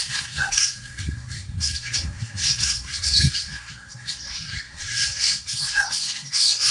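Parakeets (periquitos) calling from the tree canopy: repeated short, harsh, scratchy squawks at irregular intervals, over a faint low rumble.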